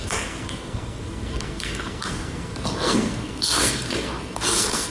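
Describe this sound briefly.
Close-miked wet mouth sounds of eating soft, creamy cake from a spoon: chewing and lip smacking with small clicks.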